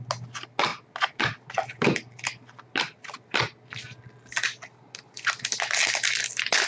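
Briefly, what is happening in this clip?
Foil wrappers of Upper Deck SPX hockey card packs being torn open and crinkled by hand. It comes in several bursts of crackling, with scattered sharp clicks between them.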